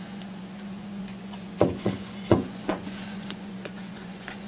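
Four soft knocks in quick succession, from ceramic shards being handled and set down on a work table, over a steady low hum.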